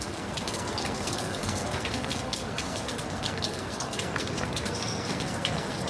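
Steady rain falling, an even wash of noise with many small, sharp raindrop ticks close by.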